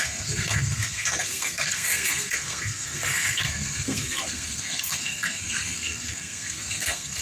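Several cats eating dry kibble off a tiled floor: irregular small crunches and clicks.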